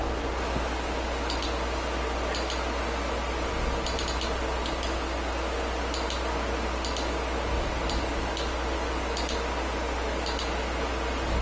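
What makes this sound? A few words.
clicks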